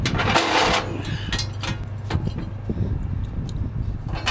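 Yellow wheel tie-down strap on a car hauler being pulled and fed into its ratchet, a scraping rush in the first second followed by a series of sharp metal clicks and clanks, over a steady low hum.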